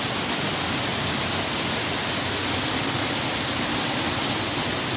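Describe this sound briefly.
The steady rush of Aberdeen Falls, a 98 m horsetail waterfall, pouring onto rock and into its plunge pool.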